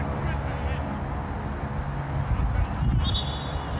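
Open-air field ambience: a steady low rumble with faint distant shouts from players. A single thump about three seconds in is the loudest moment.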